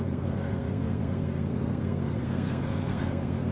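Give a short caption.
Corded electric hair clipper running with a steady buzz as it cuts hair at the side of the head.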